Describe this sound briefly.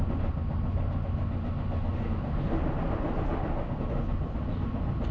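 Electric commuter train heard from inside the carriage while running.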